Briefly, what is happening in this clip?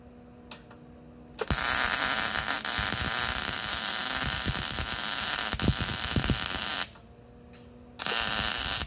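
MIG welding arc crackling and hissing as stainless steel is welded to carbon steel, in three runs.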